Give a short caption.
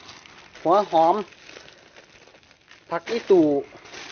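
Hands rustling and crinkling wet leafy greens and spring onions in a plastic basin of water, in short irregular bursts.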